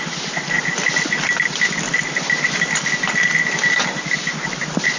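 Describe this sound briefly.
An insect's steady high trill, rapidly pulsing and breaking off briefly a few times.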